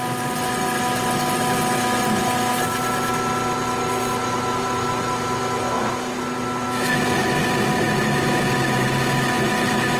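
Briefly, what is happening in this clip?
Metal lathe running at around 440 RPM, turning a cold-rolled steel bar with a carbide-insert tool: a steady motor-and-gear whine under the noise of the cut.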